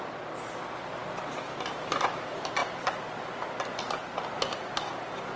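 Irregular sharp plastic clicks and ticks, several a second, starting about one and a half seconds in and stopping shortly before the end, from hands working a housing wrench on the plastic filter housing of a deionized-water cart.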